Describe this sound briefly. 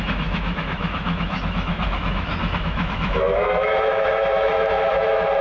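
Steam locomotives working hard as they pull away, with a continuous rumble and rapid exhaust chuffing.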